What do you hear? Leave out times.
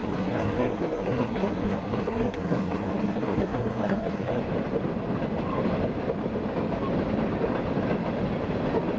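Coal train hopper cars rolling past over the rails in a steady, continuous rumble.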